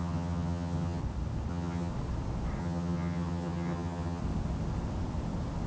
oderstraße/okerstraße: am sicherheitszaun des flughafens tempelhof - the city, the country & me: at the security fence of formerly tempelhof airport
cold afternoon, lightly trafficked street, cars, cyclists, pedestrians, birds
the city, the country & me: december 13, 2009